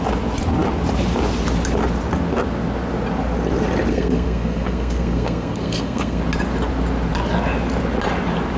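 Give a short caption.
Someone eating a meal: chewing, with metal chopsticks and a spoon clicking against bowls and side-dish plates in scattered sharp taps, over a low steady hum.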